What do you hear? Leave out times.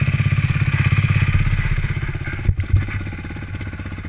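Motocross bike engine heard from a helmet-mounted camera, revving up and down as it is ridden.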